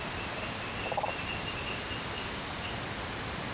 種瓜路, 桃米里 Puli Township - Frogs chirping
Various types of frogs chirping
Zoom H2n MS+ XY